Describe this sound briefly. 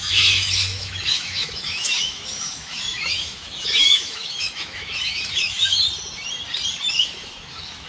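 Many birds chirping at once: a dense, continuous chorus of quick, high-pitched calls overlapping one another.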